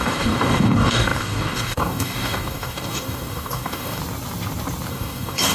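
Pork gukbap broth bubbling at a rolling boil in a metal pot. There is a knock about a second in, and a metal ladle clinks against the pot near the end.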